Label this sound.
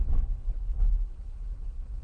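car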